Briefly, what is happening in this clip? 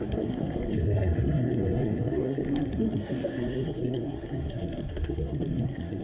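Scuba diver's breathing heard through an underwater camera housing: two short regulator inhalation hisses.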